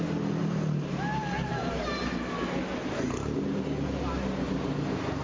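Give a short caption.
Engines of pre-war vintage sports cars running steadily as they pass one after another along a crowded street, with crowd chatter on top.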